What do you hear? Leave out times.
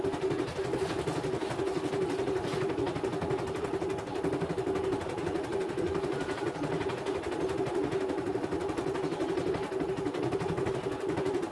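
CNY portable embroidery machine stitching a design: a rapid, even needle clatter over a steady motor hum.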